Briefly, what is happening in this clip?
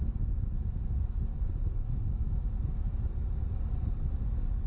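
BMW F700GS's parallel-twin engine running steadily while riding at speed, heavily mixed with low wind rumble on the camera's microphone.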